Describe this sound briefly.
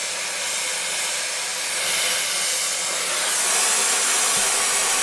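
Gas heating torch flame hissing steadily as it heats a seized bolt and its welded-on nut, to expand the surrounding steel so the bolt will come undone.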